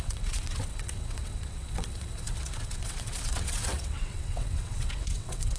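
Plastic packaging crinkling and rustling in irregular crackles and clicks as wrapped pontoon frame parts are handled, over a steady low rumble of wind on the microphone.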